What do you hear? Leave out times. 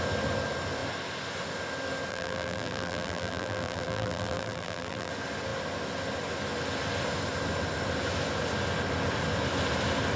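Norfolk Southern freight locomotive horn sounding a chord of several tones.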